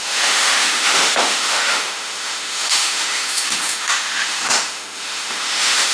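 Soft rustling of a long woven trench coat as it is moved and swung, with a few light taps of footsteps on stairs about three to five seconds in.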